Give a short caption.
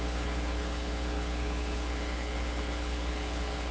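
Steady electrical mains hum with many overtones, under a constant hiss.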